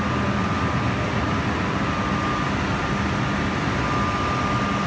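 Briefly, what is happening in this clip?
850 kW Francis water turbine and its generator running steadily under load: an even, loud machine hum with a steady high whine over it.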